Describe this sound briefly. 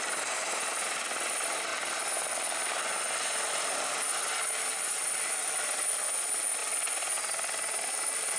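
Airbus EC120B single-turbine helicopter in flight close by: steady rotor and turbine noise.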